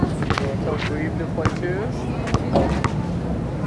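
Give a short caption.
Basketball bouncing on an outdoor asphalt court.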